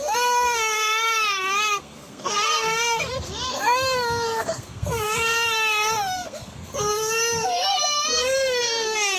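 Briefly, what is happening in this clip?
A three-month-old baby crying in a series of about six long, high-pitched, wavering wails with short gasps between them. The baby is mouthing his fist and is about to be given a bottle, so this is a hungry cry.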